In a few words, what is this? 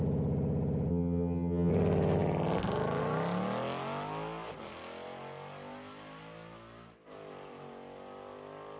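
car engine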